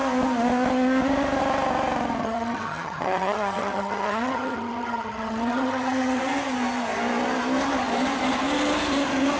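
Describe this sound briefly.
Peugeot 306 Maxi rally car's 2-litre four-cylinder engine driven hard.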